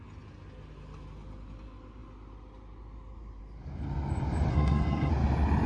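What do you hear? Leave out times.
Semi trucks' diesel engines running as they pull away.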